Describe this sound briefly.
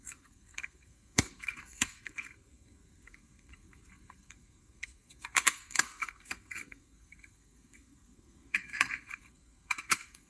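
Plastic macaron-shaped makeup compacts clicking and clacking as they are twisted apart and handled, with short scrapes and crumbling of powder makeup in a glass dish. The sounds come irregularly, a few at a time with quiet gaps between.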